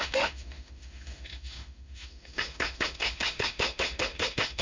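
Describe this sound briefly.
Corn grain spawn shaken in a glass mason jar to break up the mycelium-colonized kernels: the loosened kernels rattle and click against the glass in several bursts of rapid shaking.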